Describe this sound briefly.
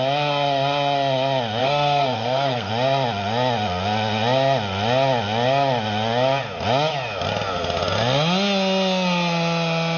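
Gasoline chainsaw cutting the felling notch into a large poplar trunk.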